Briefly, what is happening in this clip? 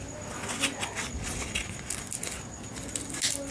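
Close-up crackling and tearing as a dry, crisp flatbread is torn by hand.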